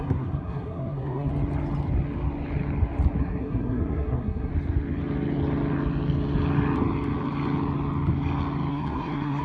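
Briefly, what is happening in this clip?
Small propeller airplane's engine droning steadily overhead.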